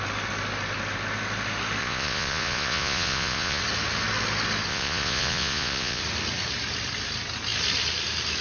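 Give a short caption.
Lifted Ford mud truck's V8 running loud through open headers while bogging.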